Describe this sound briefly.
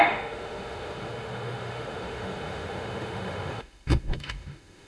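A string of kitchen sounds while making instant coffee: a cupboard door, knocks and clinks of crockery and utensils, and stretches of steady rushing noise.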